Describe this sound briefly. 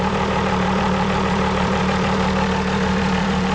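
Twin-turbocharged inline six-cylinder diesel engine of a rat rod truck idling steadily, its note even and unchanging with no revving.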